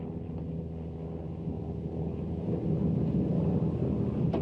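Low vehicle-like rumble that grows louder about halfway through, over a steady low hum.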